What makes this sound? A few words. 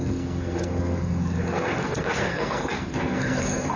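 marker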